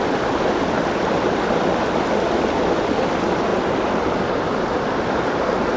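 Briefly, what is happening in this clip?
Small rocky creek running over stones: a steady, even wash of water sound.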